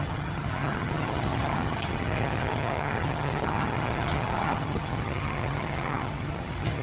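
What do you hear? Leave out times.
Steady background rumble with a few sharp light clicks.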